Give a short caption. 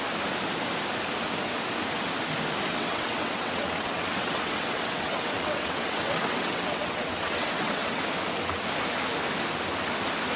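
Steady rushing, water-like noise of an indoor competition swimming pool hall, with no distinct splashes or events standing out.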